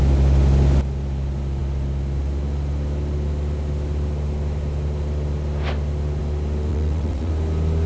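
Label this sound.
propeller plane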